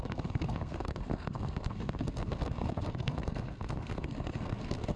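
Mountain bike rolling fast down a dirt trail over roots: steady tyre rumble with dense rattling and clattering from the bike over the bumps, and wind buffeting the microphone.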